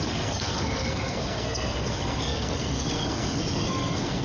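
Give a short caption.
Outdoor ambience with birds calling.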